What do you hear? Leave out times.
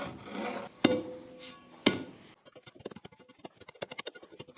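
Hammer blows on wooden form boards and stakes, many separate strikes in quick runs, broken by a few short bursts of a cordless drill driving screws.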